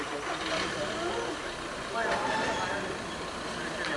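Several people talking in a group, voices overlapping, with a sharp click just after the start.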